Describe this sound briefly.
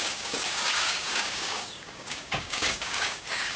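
Wet rag scrubbed back and forth over rough old log timbers in repeated rubbing strokes, soaking the leftover cement dust and wallpaper scraps so they come away.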